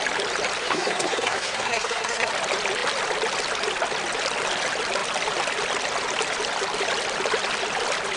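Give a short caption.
Steady rushing of running water like a stream, even and unbroken, thin with little bass: the masking sound bed of a subliminal audio track.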